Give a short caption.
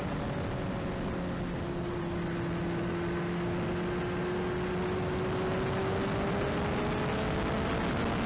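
Honda CBR600 F2's inline-four engine while riding, heard with heavy wind rush on the helmet microphone.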